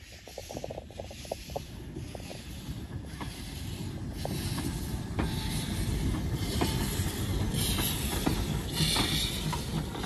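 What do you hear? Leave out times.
GWR No. 1340 Trojan, a 0-4-0 saddle-tank steam locomotive, working wagons up a steep gradient. It grows louder as it approaches, with loud steam hissing as it passes.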